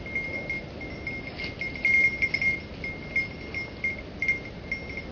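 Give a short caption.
A bell on a hunting dog's collar jingling in quick, irregular strikes as the dog moves through the brush.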